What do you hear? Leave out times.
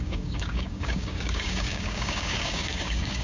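Close-up eating sounds: biting into and chewing a breakfast burrito, with mouth clicks.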